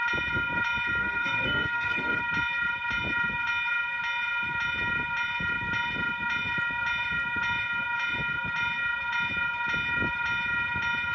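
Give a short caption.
Railroad crossing bell ringing steadily at a level crossing.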